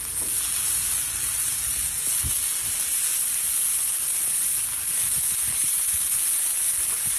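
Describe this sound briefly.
Bacon-wrapped hot dogs frying on a flat griddle: a steady, high sizzling hiss of fat spitting on the hot surface.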